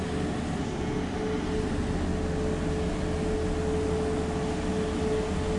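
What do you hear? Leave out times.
A machine running steadily: a constant hum with one held mid-pitched tone over a low rumble.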